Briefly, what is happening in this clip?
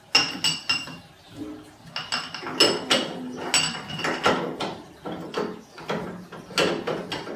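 Metal clanking and knocking: a run of sharp metallic strikes with a ringing tone, thinning out to scattered knocks.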